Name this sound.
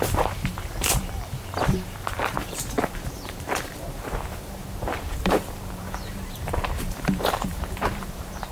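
footsteps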